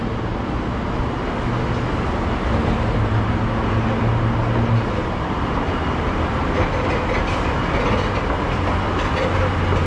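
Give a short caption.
Escalator running under a steady wash of road-traffic and station noise, with a continuous low hum.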